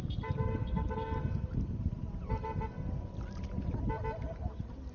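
A horn honking several times: one long note of about a second, then two groups of short beeps, over a steady low rumble.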